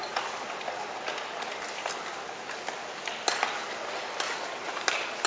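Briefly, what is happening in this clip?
Steady background hubbub at a speed-skating rink.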